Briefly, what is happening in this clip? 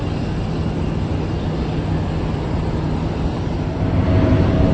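Jet engine noise from a twin-engine widebody airliner, a steady rushing sound: first the jet climbing away on a go-around after a missed approach.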